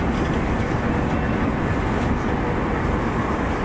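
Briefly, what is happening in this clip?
Onboard running sound of a Kintetsu 2610 series electric train, motor car Mo 2627, travelling between stations: a steady loud rumble of wheels on track, with thin humming tones that come and go.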